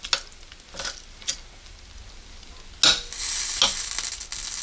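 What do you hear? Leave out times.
Metal fork working through slow-cooked chicken in a crock pot: a few sharp clicks of the fork against the pot.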